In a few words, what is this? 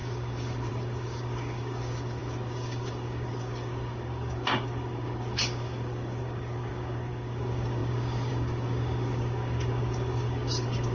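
straight razor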